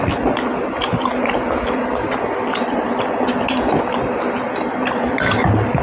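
Close-up wet chewing: a person eating a mouthful of rice and meat curry, with many small clicks and smacks of the mouth. A louder burst of clicks comes just before the end.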